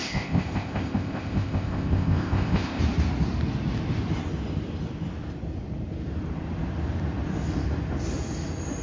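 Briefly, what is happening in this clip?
Double-stack container train cars rolling past.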